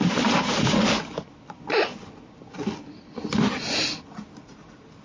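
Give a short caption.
Kittens' claws scratching and scrabbling at a cardboard box: faint, irregular scrapes and rustles.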